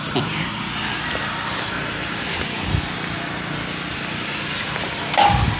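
Steady outdoor background hiss, with one sharp knock about five seconds in.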